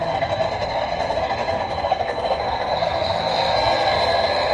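G scale model train rolling along outdoor track: a steady rumble and clatter of wheels on the rails with a thin high whine, growing a little louder near the end as the caboose comes close.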